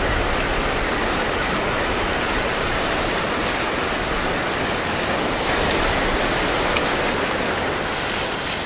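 Ocean surf washing in around the legs close to the microphone: a steady, loud rushing hiss, with one small click about seven seconds in.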